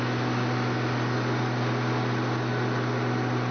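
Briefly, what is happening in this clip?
Greaves Cotton 500 kVA twelve-cylinder diesel generator set running loud and steady at constant speed, a deep even hum with steady tones over it.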